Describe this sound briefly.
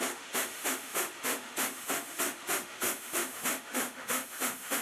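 Austerity 0-6-0 saddle-tank steam locomotive No. 71515 working hard under a heavy freight load.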